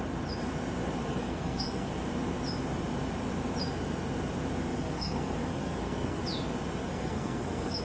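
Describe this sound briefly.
Steady hum of a JR West 225 Series electric train standing at the platform with its doors open, its onboard equipment running while it waits to depart.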